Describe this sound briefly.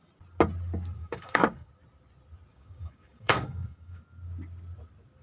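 Metal cooking pot full of rice turned upside down onto a wooden board, knocking and scraping against the wood: about four sharp knocks.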